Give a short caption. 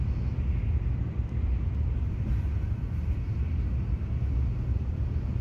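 Steady low rumble and running noise of a vehicle in motion, unbroken throughout, with a faint steady high tone above it.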